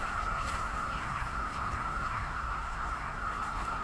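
Rounds of risen dough frying in a pot of hot oil, a faint steady sizzle.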